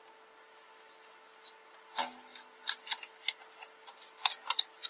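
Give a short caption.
Cotton swab scrubbing and tapping inside an opened 1960s transistor radio's chassis, cleaning battery-acid residue with methylated spirits.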